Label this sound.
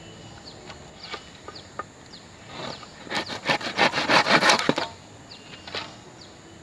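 handsaw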